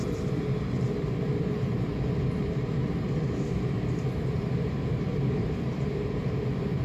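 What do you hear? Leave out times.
Steady low rumble and hum of room background noise.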